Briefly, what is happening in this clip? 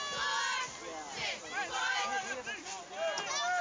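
Football game crowd of spectators and sideline players, many voices calling out at once, with a few louder shouts standing out.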